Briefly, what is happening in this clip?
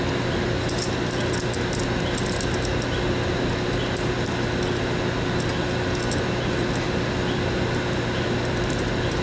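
Steady hum and hiss of running laboratory machinery.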